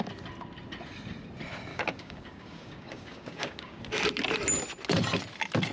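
Clunks, knocks and rattles of a heavy outboard motor being manhandled off a small fibreglass sailboat, mixed with footsteps on the deck. A cluster of loud knocks comes about four to five and a half seconds in, with a brief squeak among them.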